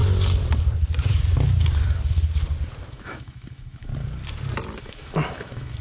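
Enduro dirt bike engine running with a low rumble, which falls away sharply about two and a half seconds in to a quieter low running sound with a few clicks.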